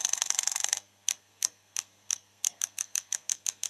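Swimming Nemo robot toy fish's tail mechanism clicking: a fast run of clicks for about a second, then after a short pause slower, evenly spaced ticks, about five or six a second.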